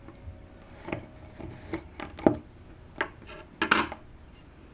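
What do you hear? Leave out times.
Scissors snipping jute twine, and a twine-wrapped metal piece clicking and tapping against a wooden tabletop: a series of sharp separate clicks.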